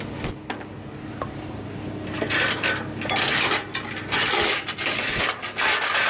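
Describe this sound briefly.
Steel load-securement chains and grab hooks clanking and rattling against a steel-and-wood trailer deck as the chains are taken off, in many irregular metallic clinks.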